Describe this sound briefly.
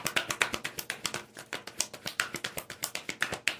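A deck of oracle cards being shuffled by hand.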